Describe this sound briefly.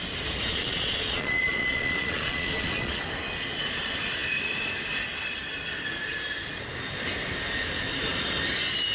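Freight train of autorack cars rolling past, steel wheels squealing in several high, shifting pitches over a steady rumble of the wheels on the rails.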